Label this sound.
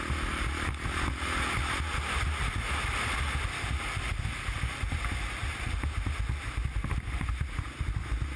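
ATV engine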